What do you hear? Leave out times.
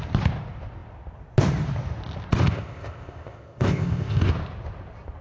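Aerial firework shells going off one after another.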